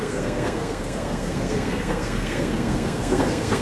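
Steady rustle and shuffle of a seated congregation settling in the pews, an even noisy murmur over a low room hum.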